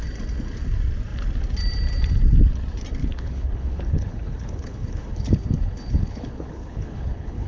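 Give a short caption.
Bicycle rolling over paving stones: a steady low rumble of tyres and wind on the microphone, with light rattles and clicks from the bike.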